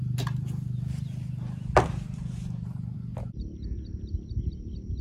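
Small handling clicks, with one sharp click about two seconds in. Then, after a cut, open-air ambience: gusty wind rumbling on the microphone and a high, thin chirp repeating several times a second.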